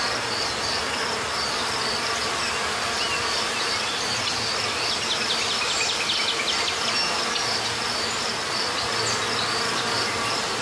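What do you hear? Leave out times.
Graphite pencil scratching across paper in quick short shading strokes, in bursts, over a steady high-pitched pulsing trill that carries on in the background.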